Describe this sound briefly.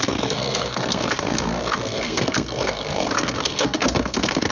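Beyblade tops, Mirage Fafnir and Brave Valkyrie, battling in a plastic stadium.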